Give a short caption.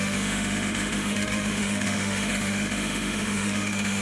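Lancia Stratos HF's Ferrari Dino 2.4-litre V6 idling, heard close to its twin tailpipes.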